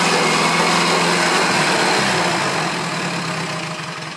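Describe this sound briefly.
Small old tractor's engine running as it pulls a loaded trailer.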